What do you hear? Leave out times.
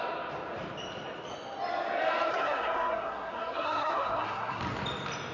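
Indoor futsal play in a sports hall: the ball being kicked and bouncing on the hard court floor, with players shouting, all echoing in the large room.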